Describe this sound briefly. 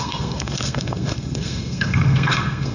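Metal toilet-stall door latch and door being worked open: a series of sharp clicks and clacks.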